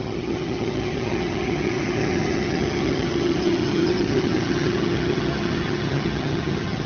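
Electric air blower keeping a giant inflatable inflated: a steady motor hum over rushing air, its pitch dipping and climbing at the start before holding level.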